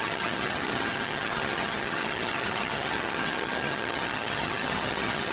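Steady, even rush of cooling air from the equipment racks' fans and the room's air conditioning in a telecom equipment room, with a faint high steady tone running under it.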